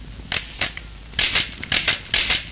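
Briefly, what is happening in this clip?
Bursts of rapid mechanical clacking, several strokes at a time with short pauses between the runs, over a steady low hum.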